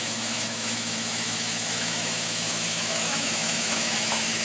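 Burger patty sizzling in a hot, unoiled double-sided pan on a gas burner. A steady frying hiss that grows slightly louder.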